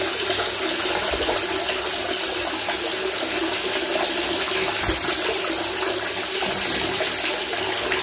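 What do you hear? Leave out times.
Bath taps running steadily, water pouring and splashing into a bathtub. A few soft low bumps come through now and then.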